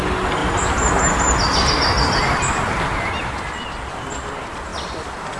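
Outdoor woodland ambience: a steady background hiss with a few short, high bird calls in the first half.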